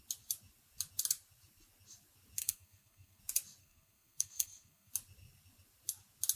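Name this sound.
computer mouse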